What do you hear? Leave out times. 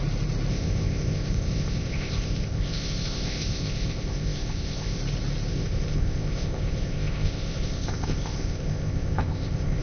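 Beef tenderloin steak sizzling as it grills, with a few brief pops over a steady low hum.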